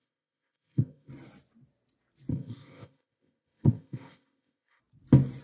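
Long slicing knife drawn through smoked brisket onto a wooden cutting board: a short sawing stroke about every second and a half, four slices in a row.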